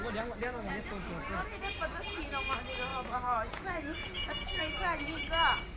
Wang Yi Ma Nong, Shanghai - in the old alley
Walking through in the old alley inside, Walking in the narrow old residential shuttle, Binaural recording, Zoom H6+ Soundman OKM II